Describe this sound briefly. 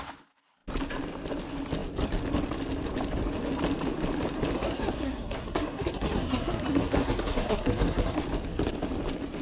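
Hardtail mountain bike, a Voodoo Bizango 29er, rumbling and rattling as it rides fast over a bumpy dirt trail, picked up by a chest-mounted action camera.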